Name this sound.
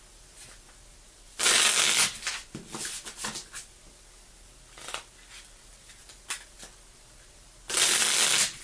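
playing cards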